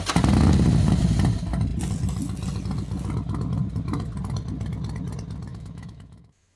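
An engine starting up about half a second in and revving, running with a fast, even firing beat that slowly fades away, dropping to near silence about a second before the end.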